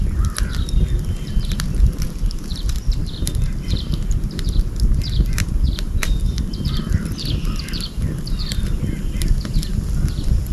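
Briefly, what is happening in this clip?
Wood fire crackling with scattered sharp pops over a steady low rumble, while small birds chirp and sing repeatedly throughout.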